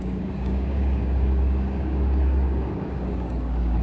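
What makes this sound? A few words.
garbage truck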